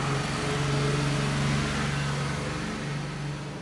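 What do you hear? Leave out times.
A motor vehicle going past.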